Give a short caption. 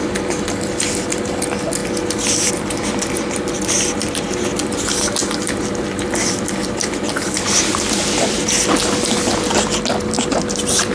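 Pug licking and chewing at a rubber Kong toy filled with peanut butter: a continuous run of wet smacks and small sharp clicks.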